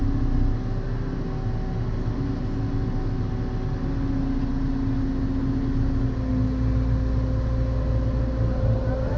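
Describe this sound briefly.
Volvo hydraulic excavator running, heard from inside the cab: a steady diesel drone with a tonal hydraulic hum whose pitch and strength shift from time to time as the arm and bucket scoop reeds out of the ditch.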